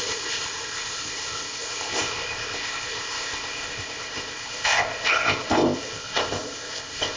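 Sliced onions and ginger-garlic paste frying in oil in a pot, a steady sizzle; about five seconds in, chopped tomatoes are added and stirred in with a spatula, giving a few louder scrapes and sizzles.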